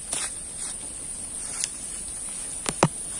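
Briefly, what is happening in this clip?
Scattered sharp clicks and rustles in dry grass as a freshly hooked snakeskin gourami is swung in on the line and grabbed by hand.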